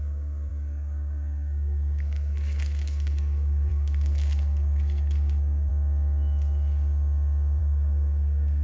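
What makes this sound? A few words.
heat press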